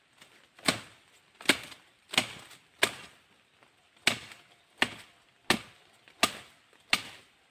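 Blade of a multifunction shovel chopping through a bird cherry branch: about ten sharp blows, one roughly every three-quarters of a second.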